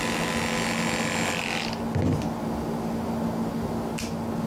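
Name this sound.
hair clippers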